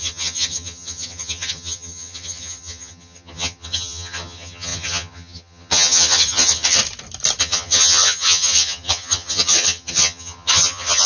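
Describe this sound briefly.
Clear plastic crinkling as hands open a cellophane packet and shuffle photocards in plastic sleeves, in scattered soft bursts.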